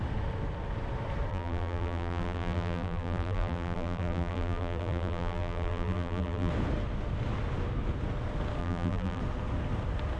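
Steady rush of wind on the microphone of a moving mountain bike, with its tyres rolling on pavement underneath.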